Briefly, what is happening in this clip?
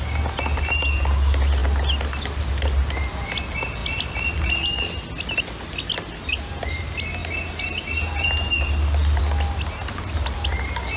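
Ducklings and chicks peeping faintly as they feed, with many short clicks of bills pecking in a plastic basin.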